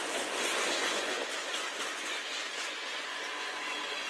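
Freight cars of a manifest train, boxcars then tank cars, rolling past close by: a steady, loud clatter of steel wheels on the rails.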